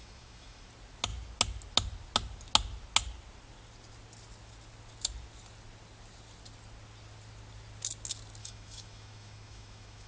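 Small pieces of wood being split for kindling with a knife: six sharp wooden knocks in quick succession about one and a half seconds in, a single one a couple of seconds later, and a short burst of three or four near the end.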